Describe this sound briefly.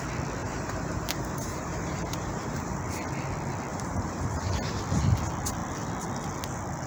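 Road traffic going by on a town street.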